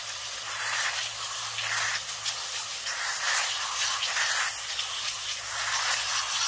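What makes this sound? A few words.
hose spray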